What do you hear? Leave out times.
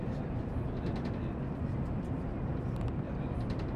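Steady rumble and rush of a passenger train running at speed, heard from inside the carriage, with a strong low hum.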